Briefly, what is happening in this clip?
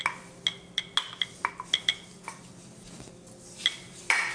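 Ceramic mugs clinking against one another, with a spoon rattling inside, as they are picked up and carried: a scatter of light knocks and clinks.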